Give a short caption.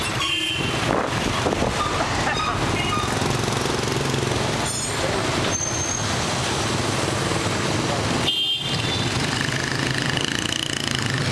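Busy street traffic heard from the back of a moving motorbike: steady engine and road noise with wind on the microphone, and several short motorbike horn toots scattered through.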